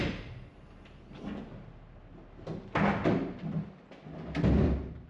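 Latch clicks and clunks as a Leer truck camper shell's rear glass hatch is unlatched and swung up, then a loud, deep thump about four and a half seconds in as the pickup's tailgate drops open.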